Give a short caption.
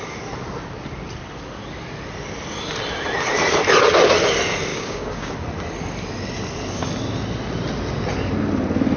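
Radio-controlled Tamiya Frog buggy with a brushless electric motor running on asphalt.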